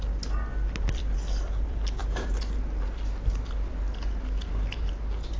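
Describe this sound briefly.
Eating sounds: chewing and lip smacks as mouthfuls of rice and chicken curry are eaten by hand, with fingers mixing rice on the plates, heard as a string of small irregular clicks. A steady low hum runs underneath.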